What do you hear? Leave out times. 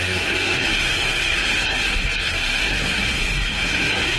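Car engine under hard driving on an autocross run, its pitch climbing and dropping again and again as the driver accelerates and lifts between cones.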